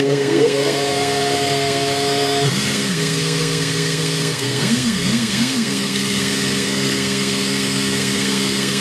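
Cordless drill running as a small bit drills out the plastic air inlet of a LEGO pneumatic switch. It starts abruptly, its pitch rises and then drops, wavers a few times, then holds steady before cutting off near the end.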